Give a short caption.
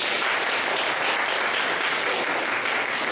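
Audience applauding.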